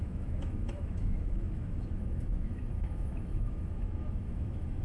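Steady low rumble of cabin noise inside a Boeing 787-9 airliner on approach, with a couple of faint clicks about a second in.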